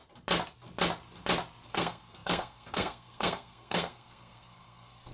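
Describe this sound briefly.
A Bosch pneumatic trim nailer fires 2.5-inch trim nails into a 2x4 in quick succession.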